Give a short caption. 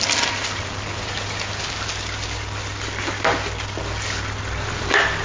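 Hands handling a paper-wrapped, taped parcel: rustling and crinkling of the packaging with a few sharp taps or clicks.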